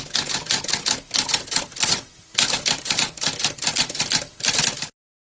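Typewriter keys clacking in quick, uneven strokes, several a second, with a short pause a little over one and a half seconds in. The typing stops abruptly about four and a half seconds in.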